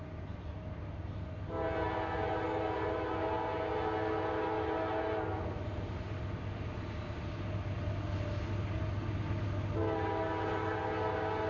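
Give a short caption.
A CSX freight train's multi-chime air horn sounds two long blasts, a short one and a long one, the signal for a grade crossing.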